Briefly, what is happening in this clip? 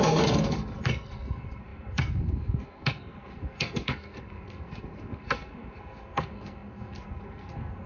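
Basketball bouncing on an asphalt court.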